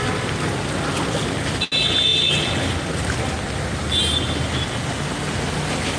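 Cars driving through a flooded street: engines running steadily under the noise of water churned by tyres. The sound drops out briefly about two seconds in, and a short high-pitched sound follows, the loudest moment; a shorter one comes near four seconds.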